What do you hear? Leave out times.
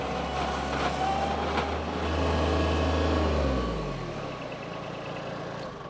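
Bobcat MT85 mini track loader's engine running as the machine drives.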